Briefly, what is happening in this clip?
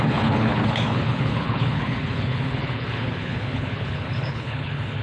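Metal lathe running with a steady motor and gearbox hum, with a couple of faint clicks.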